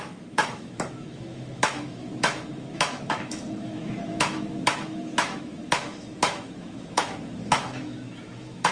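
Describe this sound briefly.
Hammer blows on a chisel cutting an opening through thin steel sheet, each a sharp metallic strike with a short ring.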